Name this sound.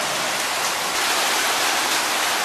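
rain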